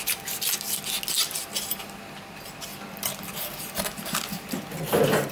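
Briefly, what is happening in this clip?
Kitchen knife cutting and scraping through an anglerfish's skin and fin, a run of small clicks and scrapes.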